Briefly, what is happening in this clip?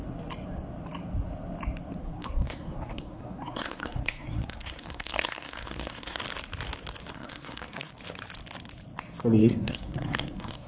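Close-up chewing of a soft filled bread bun, with small wet mouth clicks throughout, and the bun's plastic wrapper crinkling in the hand.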